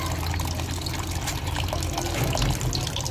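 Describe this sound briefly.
Thin stream of water trickling and splattering onto a wet barrel lid, with irregular splashes as a rose-ringed parakeet bathes in it and flaps its wet wings.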